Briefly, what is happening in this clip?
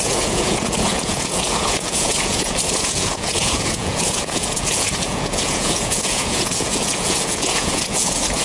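Footsteps crunching on snow-crusted lake ice: a steady run of crisp scrunches as someone walks out across it.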